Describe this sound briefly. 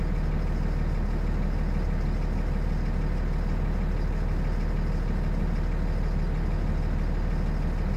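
An LMTV military truck's diesel engine idling steadily, heard from inside the cab, while it builds pressure in the air tanks.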